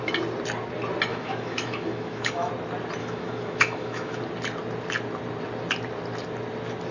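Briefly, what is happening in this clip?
A person eating with a fork.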